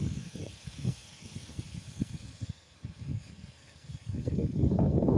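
Gusty wind buffeting the phone's microphone, with low rumbling gusts that grow much stronger near the end, over a faint high hiss in the first half.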